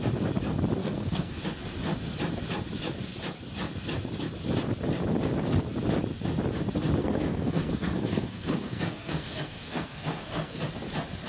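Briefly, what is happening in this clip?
GWR pannier tank steam locomotive under way, a loud steady hiss of steam and exhaust over the running of the train, heard from a carriage window just behind the engine.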